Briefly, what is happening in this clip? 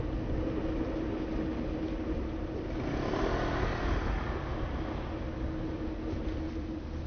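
Electric kick scooter riding along a street: its motor whines at a steady pitch over low road and wind rumble.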